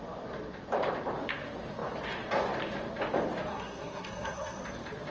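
Pool balls clicking against each other and against the cue: several sharp, unevenly spaced knocks over a few seconds of 9-ball play.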